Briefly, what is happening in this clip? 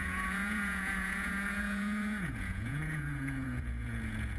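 Racing kart's two-stroke engine heard from an onboard camera.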